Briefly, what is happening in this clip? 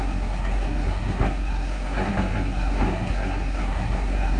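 Heavy earthmoving machine's diesel engine running steadily with a deep hum.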